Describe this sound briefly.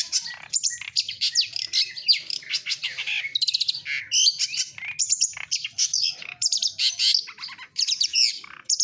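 A caged songbird singing continuously.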